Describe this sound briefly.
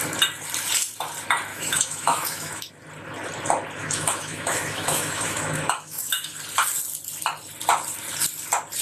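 Halved small onions sizzling in hot sesame oil in a stainless steel kadai.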